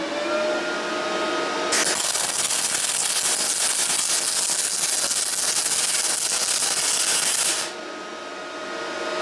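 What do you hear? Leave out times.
Parkside PMSG200A2 MIG welder laying a short bead on aluminium square tube: after a click, a hum rises in pitch and settles.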